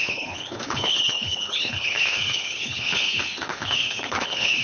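Fireworks going off: a string of high whistles, about one a second, each holding its pitch and rising at the end, mixed with sharp cracks and pops.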